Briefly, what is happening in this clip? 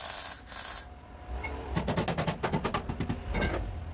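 MIG welder crackling in short bursts as tack and stitch welds are laid on a car's sheet-metal body panel.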